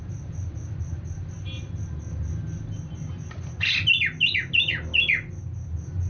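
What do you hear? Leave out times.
Caged male green leafbird (cucak ijo) calling in agitated 'ngentrok' bursts: short runs of four to seven fast repeated notes, broken by single sharp whistled sweeps.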